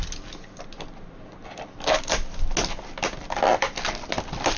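Plastic shrink wrap being torn and peeled off a trading-card box, crinkling. It is quiet at first, and the sharp crackling starts about two seconds in.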